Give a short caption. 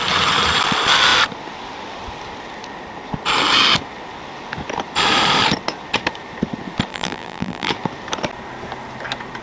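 Cordless drill-driver running in three short bursts.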